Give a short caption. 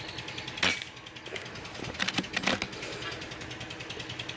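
PCP air rifle firing pellets: three sharp shots.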